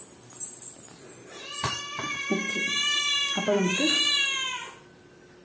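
A cat meowing: two long meows between about one and a half and four and a half seconds in, the second arching up and then down in pitch.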